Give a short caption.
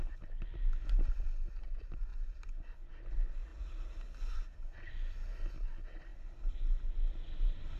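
Skis hissing and scraping over soft snow on a downhill run, with wind buffeting the camera's microphone as a deep rumble.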